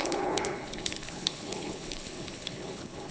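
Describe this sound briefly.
Tempering of mustard seeds and red chillies spluttering in hot oil in an iron ladle over a wood fire, with many sharp pops and crackles.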